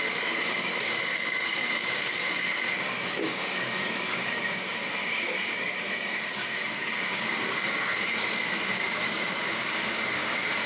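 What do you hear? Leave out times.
OO gauge model trains running around the layout: a steady whine from the locomotives' small electric motors, with the wheels rattling over the track.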